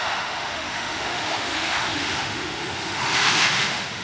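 Jet engines of a Boeing 737-700 (CFM56-7B turbofans) in a rushing roar as the airliner rolls out on the runway just after touchdown. The roar swells to its loudest about three and a half seconds in, then eases.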